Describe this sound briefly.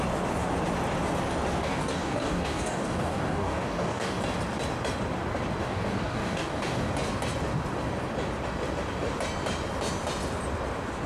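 A CN freight train passing at speed.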